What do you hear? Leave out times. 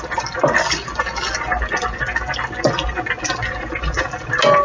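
Thick spaghetti meat sauce being stirred with a spoon in a stainless steel skillet: wet squelching and bubbling with spoon taps and scrapes against the pan.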